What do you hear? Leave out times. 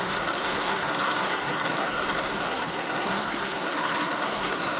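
Innova longarm quilting machine stitching steadily on its own under computer guidance, a fast, even run of needle strokes.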